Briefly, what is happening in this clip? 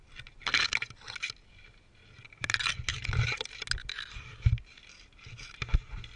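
Tree-climbing gear clinking and jangling, metal hardware on the rope and harness, with gloves and rope scraping on silver birch bark and twigs brushing past, in many irregular clicks and scrapes as the climber moves in the tree.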